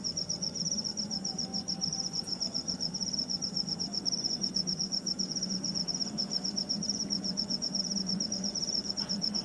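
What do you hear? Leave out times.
A continuous high insect trill, rapidly pulsing, starting abruptly.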